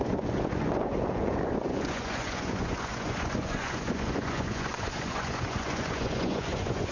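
Wind buffeting the microphone of a camera carried by a moving skier, mixed with the hiss of skis sliding on packed snow. The rushing grows brighter and hissier about one and a half seconds in.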